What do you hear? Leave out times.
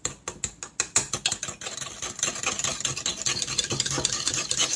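Two raw eggs being beaten in a ceramic bowl: the utensil clicks rapidly against the bowl.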